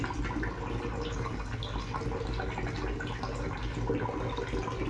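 Steaming hot water from an instant geyser running steadily out of a wall-mounted kitchen mixer tap and splashing into the sink.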